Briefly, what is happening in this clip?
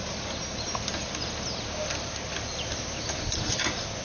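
Ratchet wrench with a socket clicking in short, irregular bursts, with metal tool clinks, as bolts are worked loose on a small engine's sheet-metal shroud.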